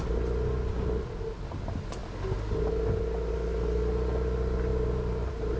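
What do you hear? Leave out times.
Jeep Renegade driving slowly over a rocky unpaved forest road. The engine runs with a low hum that grows louder in stretches, and the tyres crunch over loose stones with frequent small knocks.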